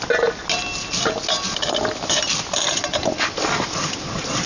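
Stainless-steel slotted spoon clinking against steel pots and a bowl as parboiled cauliflower florets are scooped out of their cooking water: a run of light metallic knocks, some ringing briefly.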